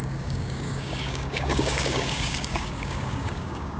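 Spinning reel being cranked, a steady low whir that stops about two-thirds of the way in, with water splashing around the middle.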